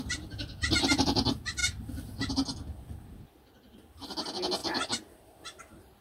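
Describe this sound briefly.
Nigerian Dwarf goats bleating: about five short calls with pauses between them, right after a kidding.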